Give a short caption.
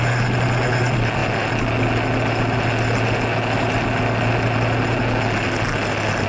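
Motor scooter engine running at a steady cruising speed over a continuous rush of wind and wet road noise.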